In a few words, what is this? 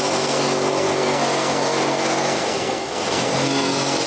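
engine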